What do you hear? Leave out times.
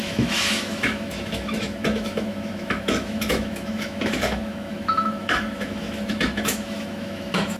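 Irregular metallic clinks and knocks of a spanner working at a rust-seized coupling bolt under a close-coupled toilet cistern.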